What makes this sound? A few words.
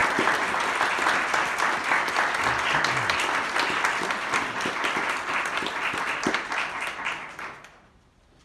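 applause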